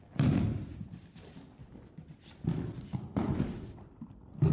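Aikido partners being thrown and landing on foam judo mats: a loud thud about half a second in, two more in the middle, and another loud one near the end.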